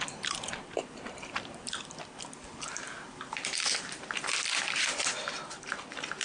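Biting and chewing a crisp, thin tortilla-crust pizza: irregular sharp crunches, thickest about halfway through.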